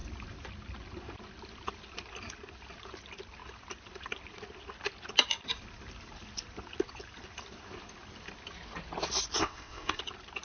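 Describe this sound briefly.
Close-miked chewing of a large beef tendon meatball, with many small wet mouth clicks.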